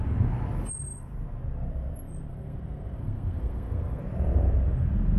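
City street traffic: cars driving past close by with a low engine and tyre rumble, growing louder toward the end as a car passes close.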